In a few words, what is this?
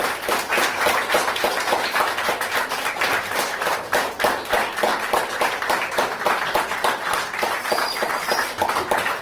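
applause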